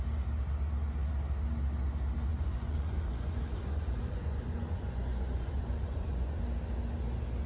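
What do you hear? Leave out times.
A CSX diesel-hauled manifest freight train rumbles in and passes: a heavy, steady low rumble from the locomotives.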